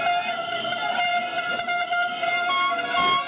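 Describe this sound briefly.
Horns sounding together.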